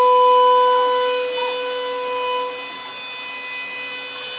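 CNC router spindle cutting a wooden door panel: a steady whine with the bit cutting through the wood. It is loudest for the first two and a half seconds, then eases off.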